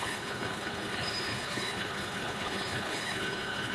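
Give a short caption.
LPKF ProtoMat S62 PCB milling machine running with a steady rushing noise while drilling the starting holes for the 2 mm end mill into a copper-clad board.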